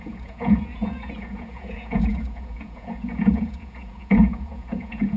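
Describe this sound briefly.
Rigid inflatable boat running at speed over choppy sea.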